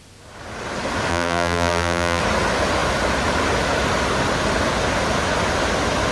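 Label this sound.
stream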